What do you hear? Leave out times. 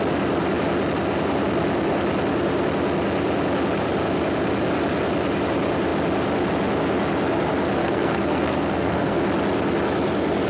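Chevy 350 small-block V8 with throttle body injection running steadily.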